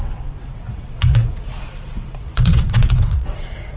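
Typing on a computer keyboard in short bursts of keystrokes. A couple of strokes come a little over a second in, and the busiest run comes between about two and a half and three seconds in.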